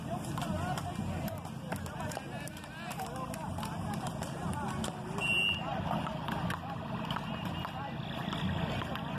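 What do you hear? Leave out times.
Frescobol paddles hitting the ball in a fast rally.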